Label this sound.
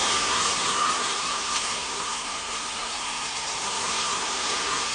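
ambient hiss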